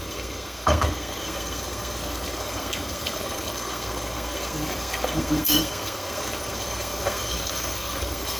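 Ground beef and vegetables simmering in a little chicken stock in a skillet, a faint steady sizzle. A wooden spoon knocks against the pan about a second in, and there is a louder sharp clack about five and a half seconds in.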